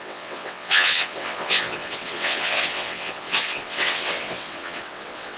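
Metal spoon spreading and patting a thick coconut and sour-cream filling in a cake tin: irregular soft squishy dabs and scrapes, the loudest about half a second in.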